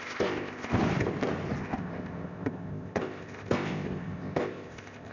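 Fireworks display: aerial shells bursting overhead in a string of sharp bangs, about seven in five seconds, each trailing off in an echoing rumble.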